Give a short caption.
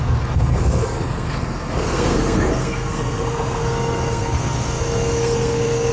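A pickup truck idling.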